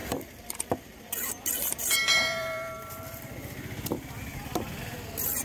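A heavy curved knife chopping into a barracuda on a wooden table, several sharp chops, with a brief ringing metallic tone about two seconds in. An engine runs steadily underneath.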